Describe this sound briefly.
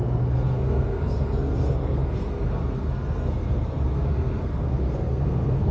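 Dubai Tram running, heard from inside the car: a steady low rumble throughout.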